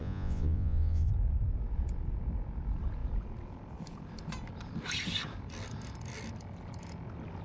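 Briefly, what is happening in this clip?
A Shimano Stradic 4000 spinning reel being cranked against a heavy fish, with scattered clicks and rattles of reel and rod handling.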